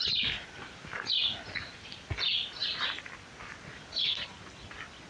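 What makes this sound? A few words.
footsteps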